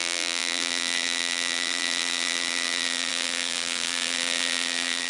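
Power drill running steadily at speed, spinning a homemade threaded-rod paint mixer with a sheet-metal propeller. Its whine sags slightly in pitch about three and a half seconds in, then recovers, and winds down at the end.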